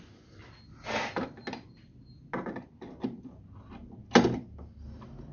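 Metal hand tools clinking and knocking as a socket and extension are picked up and fitted to a socket wrench to tighten a bonnet gas-strut mounting stud: separate sharp clicks and short scrapes, the loudest a sharp knock about two-thirds through.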